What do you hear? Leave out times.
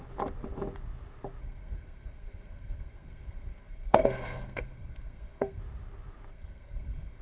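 Handling noise from wooden toy train engines turned over in the hands.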